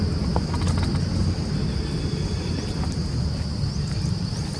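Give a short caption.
Insects buzzing in a steady high-pitched drone over a low rumble of outdoor background noise.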